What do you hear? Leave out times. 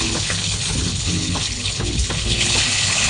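Pork spare rib pieces sizzling in hot oil in a frying pan as they are laid in one by one.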